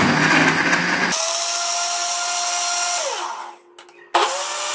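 Electric blender (National juicer-blender) pureeing whole strawberries with sugar and salt. The motor starts with a rough chopping sound, then settles into a steady whir after about a second and a half as the fruit turns to pulp. It winds down a little past halfway when switched off, and is switched back on about half a second later, running steadily again.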